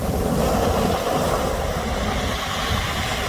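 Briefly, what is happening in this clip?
Small waves breaking on a pebble beach.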